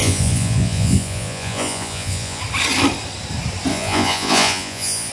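Traxxas TRX-4 RC rock crawler working its way over loose rocks: a low rumble with a few scattered clicks and knocks as tires and chassis bump and scrape on stone. The sharpest knock comes about four seconds in.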